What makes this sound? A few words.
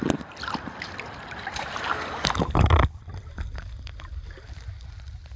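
pool water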